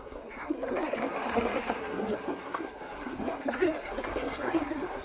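River water running and gurgling, an uneven, bubbling wash.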